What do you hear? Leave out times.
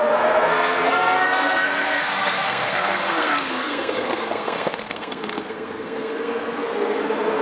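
Historic Formula One cars with Cosworth DFV V8 engines racing past one after another. Each engine rises in pitch as it accelerates and drops sharply as the car passes and shifts.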